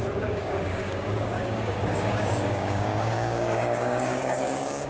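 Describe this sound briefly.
Several Renault Clio rallycross race cars lapping the circuit, their engines running hard, with pitch rising and falling as they accelerate and lift.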